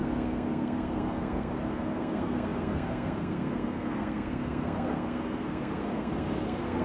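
Steady aircraft engine noise: a continuous rushing sound with a low, even hum, no change in pitch.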